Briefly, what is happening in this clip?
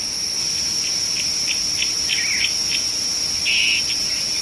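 Birds calling in short, fast trills and chirps, in repeated bouts, over a steady high-pitched insect drone.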